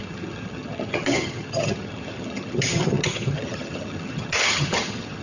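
A Sargent & Greenleaf mailbox lever lock being worked with a pick and tension tool makes sharp metallic clicks. They come in three pairs, the last pair the loudest.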